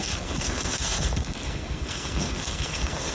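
A single short sheep bleat right at the start, then near silence with faint scattered rustles.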